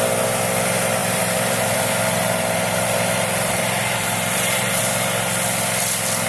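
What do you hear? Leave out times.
Engine of a Brielmaier walk-behind motor mower running steadily while it pushes hay with a hay-pusher blade.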